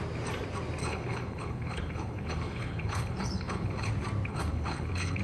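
Light metallic ticks and clicks, a few a second, as the hydraulic puller's threaded shaft is unscrewed by hand from the LS engine's crankshaft snout, with a louder clatter of metal parts near the end.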